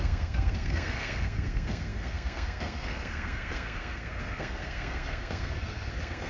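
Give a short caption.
Wind buffeting the microphone in a deep, steady rumble, over a continuous rush of water from a Weta trimaran sailing under way.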